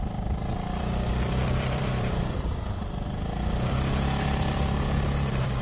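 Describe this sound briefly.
Motor scooter engine running steadily under the rider.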